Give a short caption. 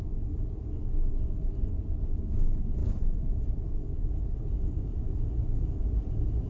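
Suzuki Every Wagon kei van driving along: a steady low road and engine rumble with the small three-cylinder engine's hum, and a couple of brief knocks.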